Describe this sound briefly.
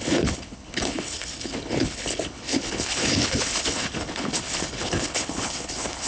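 Footsteps of a person and a dog through dry grass and leaf litter: faint, irregular rustling and crunching.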